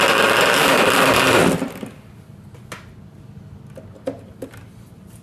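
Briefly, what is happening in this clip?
Handheld electric starter spinning over a K&B 11cc (0.67 cu in) two-stroke nitro glow outboard in several short tries.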